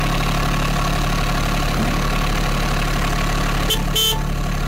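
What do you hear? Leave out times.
TYM T254 compact tractor's three-cylinder diesel engine running steadily and loud.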